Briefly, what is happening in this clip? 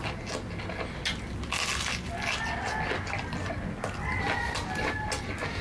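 A person biting into and chewing crisp fried breaded food close to the microphone: repeated crunches and mouth clicks.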